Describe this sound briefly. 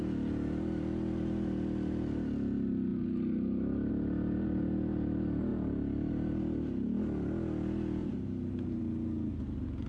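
ATV engine running under changing throttle, its pitch rising and falling repeatedly as it speeds up and slows down.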